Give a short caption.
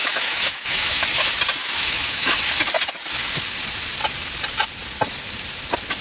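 Onions, tomatoes and green peppers sizzling in a hot cast iron skillet while a metal spoon stirs them, with frequent clicks and scrapes of the spoon on the iron.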